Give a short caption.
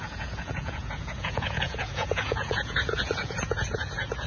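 American bully puppy panting, with scattered light clicks over a low steady rumble.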